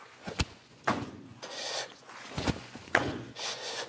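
Landings of a person hopping on artificial turf: about four separate thuds, with scuffs and rustles of shoes on the turf between them.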